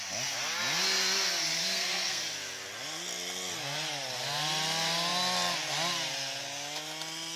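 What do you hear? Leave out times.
Husqvarna 365 two-stroke chainsaw cutting branches and fallen trees, revving up into each cut and dropping back again and again.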